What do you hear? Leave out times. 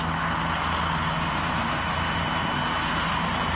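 Helicopter running overhead: a loud, steady engine and rotor drone with a rapid low pulsing from the blades.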